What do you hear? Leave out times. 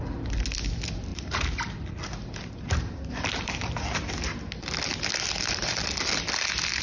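Plastic bubble wrap crinkling and rustling as it is handled, with small clicks and taps from a cardboard box and its foam insert.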